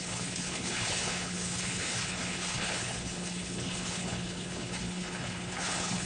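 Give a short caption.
Pancit noodles sizzling in a wok as they are tossed with a spatula and fork, with a few brief scrapes and clicks of the utensils against the pan, over a steady low hum.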